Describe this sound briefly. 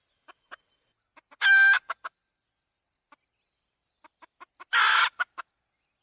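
Female red junglefowl (jungle hen) calling.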